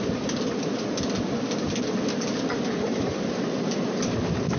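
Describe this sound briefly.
Cocker spaniel puppy scrabbling and rooting in a fleece blanket.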